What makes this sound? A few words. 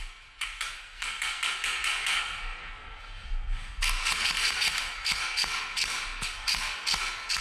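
airsoft gun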